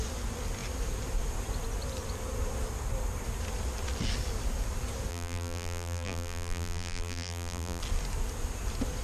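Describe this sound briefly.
Honeybees buzzing steadily around an open hive. Now and then there are short light clicks as the wooden frames are handled.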